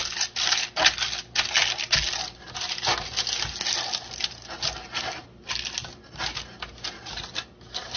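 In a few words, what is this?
aluminium foil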